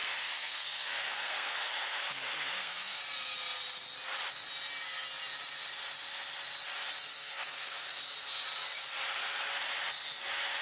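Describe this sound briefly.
Angle grinder with a thin cut-off disc running steadily while cutting through rusty steel plate from an old disc plough: a hissing grind over the motor's whine, whose pitch sags slightly a few times as the disc bites.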